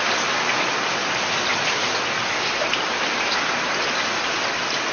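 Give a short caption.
Heavy rain falling steadily, a dense even patter and hiss.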